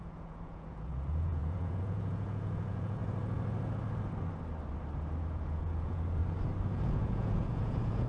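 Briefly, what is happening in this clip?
2014 Ford Mustang GT's 5.0-litre V8 running at low speed, heard from a hood-mounted camera along with wind and road noise.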